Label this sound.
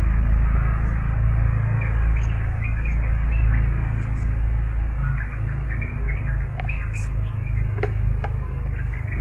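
birds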